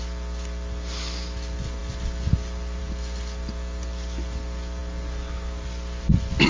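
Steady low electrical hum of the room's sound system, with a sharp thump about five and a half seconds in as the table microphone is handled and passed along, followed by a brief rustle.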